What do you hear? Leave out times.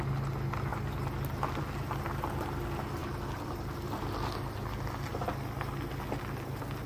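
A motor running steadily, a low hum.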